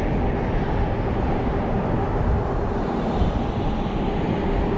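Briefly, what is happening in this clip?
Wind buffeting the microphone of a camera riding on a moving bicycle, a steady rushing rumble.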